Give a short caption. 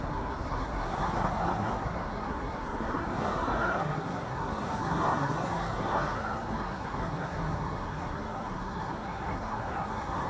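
City traffic heard from inside a car: a steady wash of engine and road noise from surrounding vehicles, swelling a few times as louder vehicles pass close by.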